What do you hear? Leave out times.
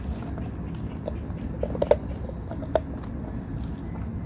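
Insects chirping in a steady high-pitched drone.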